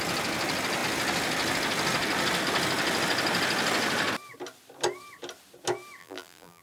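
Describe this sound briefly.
Heavy military truck driving slowly past on tarmac.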